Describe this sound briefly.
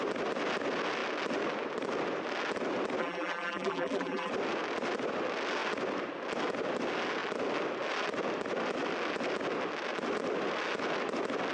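Aerial fireworks going off.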